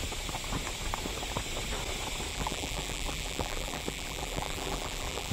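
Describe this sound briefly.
Horses walking along a dirt woodland trail: soft, irregular hoof falls mixed with light rustling of grass and brush, over a steady high hiss.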